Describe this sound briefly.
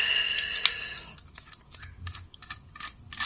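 A small screw being turned out of a plastic display base with a precision screwdriver.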